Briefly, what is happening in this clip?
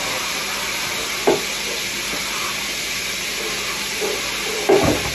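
Meat sizzling in a frying pan on the stove, a steady hiss, with scattered knocks and clinks of dishes being handled.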